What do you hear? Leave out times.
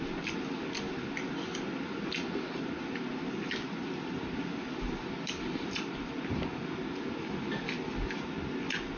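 Eating with the hands: scattered short wet clicks and squishes from chewing and from fingers tearing curried pork and working rice, over a steady low hum.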